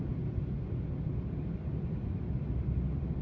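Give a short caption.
Steady low rumble inside a jet airliner's cabin in flight: engine and airflow noise, even and unbroken.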